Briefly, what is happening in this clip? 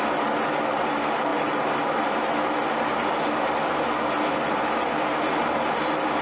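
Steam-engine-driven overhead line shafting and pulleys in a cotton weaving shed running steadily, with belts driving down to Lancashire looms: a loud, even mechanical din with a constant hum.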